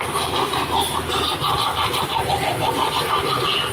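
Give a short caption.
Manual toothbrush brushing teeth: a steady scrubbing of quick back-and-forth strokes.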